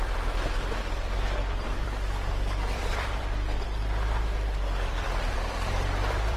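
2021 Jeep Wrangler Rubicon driving down a dirt trail: a steady low engine hum under constant tyre and road rush.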